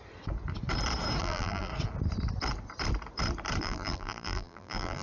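Radio-controlled car's motor and gears whirring in stop-start spurts as it crawls slowly over rough concrete: one longer run about half a second in, then short bursts about two a second.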